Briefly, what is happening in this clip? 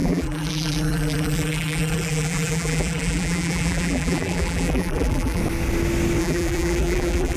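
A bass boat's outboard motor running under way, a steady hum that climbs slightly in pitch.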